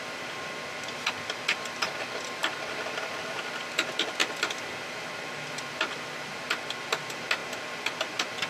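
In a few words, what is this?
brayer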